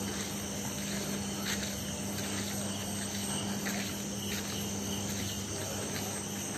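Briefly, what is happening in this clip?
Night insects trilling steadily in the background, over a low steady hum, with a few faint clicks.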